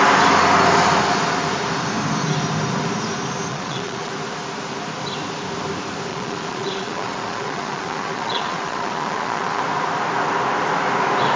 Rijeka, Propuh
world listening day
Rijeka, Croatia